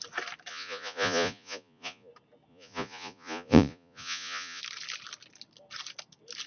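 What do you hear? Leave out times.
Irregular clicking and clacking of a computer keyboard being typed on.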